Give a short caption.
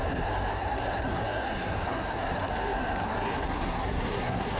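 Small motorcycle engine riding in traffic, its pitch rising repeatedly as it revs up and dropping back between gears or off the throttle.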